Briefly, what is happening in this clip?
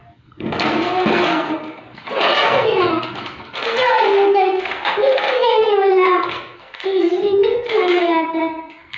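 A young child's high-pitched voice chattering and babbling in short phrases without clear words, with brief pauses between them.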